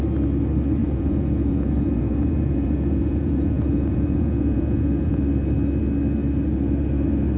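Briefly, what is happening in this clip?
Airbus A320 turbofan engines at climb thrust heard from inside the passenger cabin: a loud, steady drone with a constant hum.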